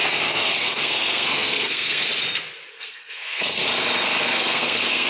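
Steady loud machine noise that cuts out for about a second midway, then resumes unchanged.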